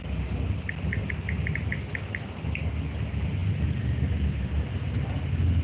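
Steady low rumble of background noise from an open call microphone, with a quick run of about ten short, high chirps between a half and two and a half seconds in.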